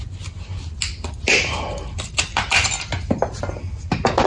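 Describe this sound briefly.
Sheet metal being cut and worked by hand: scattered clicks, snips and scrapes.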